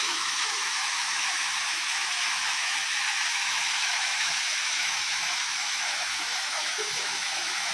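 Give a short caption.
Waterfall cascading down a rock face into a pool: a steady rushing of falling water.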